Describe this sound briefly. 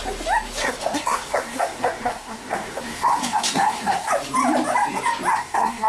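A litter of young puppies squeaking and whimpering.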